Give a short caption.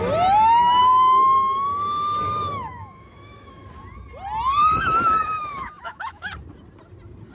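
Riders screaming on a fast open ride vehicle: long, held screams that rise and fall off.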